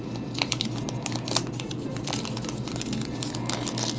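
Packing paper crinkling and rustling as a small wrapped part is unwrapped by hand, in faint, irregular crackles.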